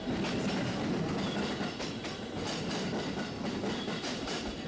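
JR West 207 series electric train arriving at a station platform, its cars rolling past with a steady rumble and the wheels clacking over rail joints, the clacks coming more often from about halfway through.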